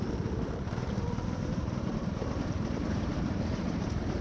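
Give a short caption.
Go-kart engine running on the throttle, heard from on board the kart.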